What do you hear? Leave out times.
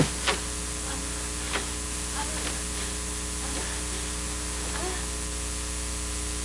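Steady electrical mains hum with a layer of static hiss.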